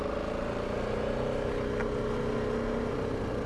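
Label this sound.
motorcycle engine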